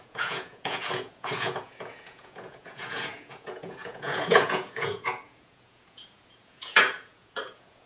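Threaded plastic cap on the filter housing of an Aqua Ionizer Deluxe 7.0 water ionizer being unscrewed by hand, the plastic threads rasping in short turns about twice a second for some six seconds. Three or four separate clicks follow near the end.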